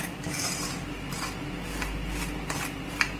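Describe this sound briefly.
A metal fork scraping and clinking against a stainless steel bowl while mixing dry cornmeal, salt and coconut powder.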